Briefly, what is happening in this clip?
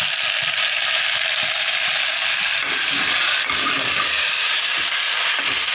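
Mutton with ginger-garlic paste sizzling steadily as it fries in oil in an aluminium pressure cooker, stirred with a steel ladle scraping the pot.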